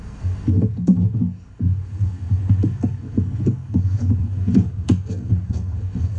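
Hands wrenching a rubber heater hose loose from its fitting: irregular knocks, clicks and rubbing, a few a second, over a steady low hum, dying away near the end.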